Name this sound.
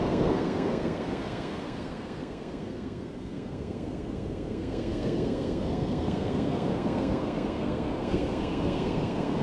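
ocean surf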